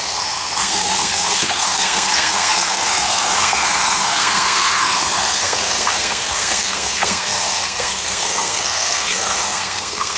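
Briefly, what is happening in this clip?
Running tap water pouring and splashing onto leafy vegetables in a stainless steel bowl.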